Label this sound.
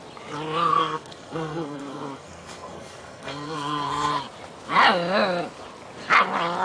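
puppy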